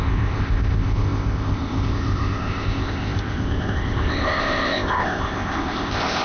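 Twin Roxxy C35-36 brushless outrunner motors driving the model's TFL 29 water jets, whining faintly at a distance; the whine rises in pitch about three and a half seconds in and drops back a second later as the throttle is opened and eased. A low rumble runs underneath, and a rushing hiss grows near the end.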